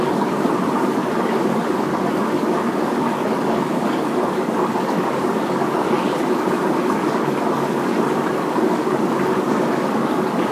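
Steady bubbling and rushing of water from an aquarium's air and filter system, even throughout.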